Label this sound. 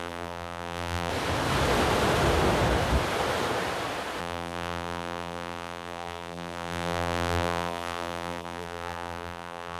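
ocean waves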